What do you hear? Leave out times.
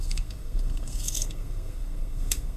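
A metal caliper and knife being handled: a few small clicks and a short scrape as the caliper is slid into place on the knife handle.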